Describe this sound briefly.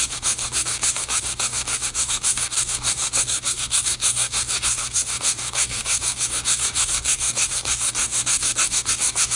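Toothbrush bristles scrubbing an aluminum part of a Silencer Co. Sparrow 22 rimfire suppressor with quick, continuous back-and-forth strokes, a steady scratchy scrubbing that works lead and carbon fouling loose.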